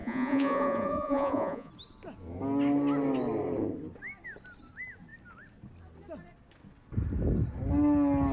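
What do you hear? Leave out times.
Cattle mooing.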